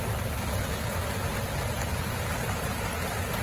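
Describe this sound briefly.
Swollen, muddy river in flood, its fast water rushing steadily with a deep low rumble.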